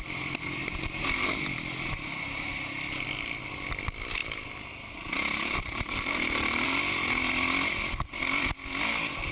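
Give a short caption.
Dirt bike engine revving up and down as it rides a rough trail, with rattles and knocks from the bike over bumps, heard close through a handlebar-mounted camera.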